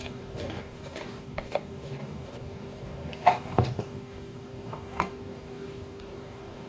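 A measuring spoon clinking lightly against a glass mixing bowl as powdered spices are spooned onto flour: a few sharp clinks, the loudest pair about three and a half seconds in and another a moment later, over a steady low hum.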